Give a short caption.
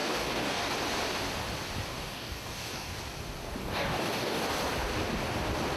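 Ocean surf on a beach: waves rise and break in slow swells of noise.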